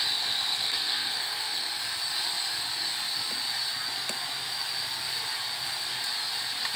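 Steady high hiss with a few faint clicks and taps as the opened plastic drone remote control and its circuit board are handled.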